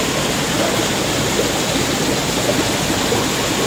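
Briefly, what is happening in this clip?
Steady rush and splashing of water in a koi pond, with a crowd of koi churning the surface.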